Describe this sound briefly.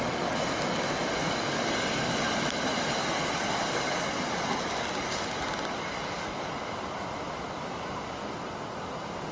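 NJ Transit bilevel commuter train pulling out of the station, its wheels and cars rumbling past and fading steadily as the rear cab car moves away.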